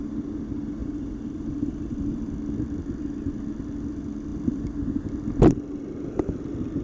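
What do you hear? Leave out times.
Steady hum and rush of water from a fish tank's recirculating system, its pump running and inflow water splashing into the tank.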